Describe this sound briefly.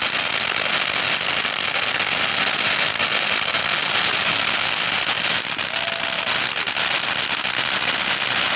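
Several ground firework fountains going off at once.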